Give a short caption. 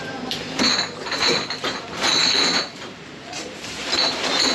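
Irregular clinking, knocking and rattling of clutter being shifted and prodded with a long metal snake hook among boxes and loose items under a shelf.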